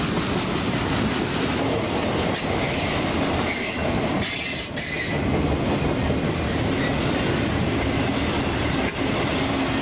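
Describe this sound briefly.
Double-stack intermodal freight train rolling past close by: a steady loud rumble and rattle of wheels on rail.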